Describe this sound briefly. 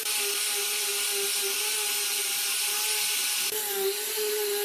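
Angle grinder with a sanding disc running at speed against the edge of a wooden ring: a steady motor whine that wavers slightly as the disc bears on the wood, over the scratchy hiss of the abrasive sanding.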